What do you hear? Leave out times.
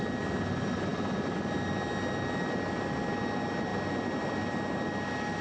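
Helicopter cruising, heard from inside the cabin: a loud, steady engine and rotor drone with a few constant whining tones over it.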